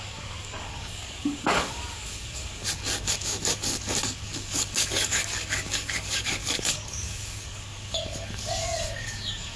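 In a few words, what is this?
knife cutting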